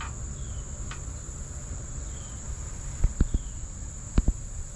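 Steady, high-pitched insect chorus from the summer marsh, with faint short falling chirps every second or two over a low rumble. Two pairs of dull thumps come about three and four and a half seconds in.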